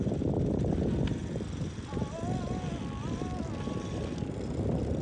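Wind buffeting the microphone, with the rolling noise of a moving recumbent trike on pavement. Faint wavering tones come and go in the middle.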